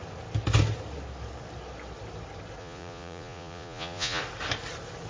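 Stew simmering in a large aluminium wok with a steady low bubbling. A single loud knock comes about a second in. From about four seconds, a wooden spatula stirs the stew and clicks and scrapes against the wok.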